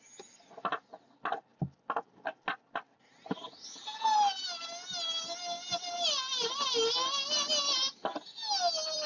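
A few light knocks as the metal sword hilt is handled, then, about three seconds in, a handheld rotary tool with a sanding drum whines against the metal, its pitch wavering up and down as the drum bears on the piece.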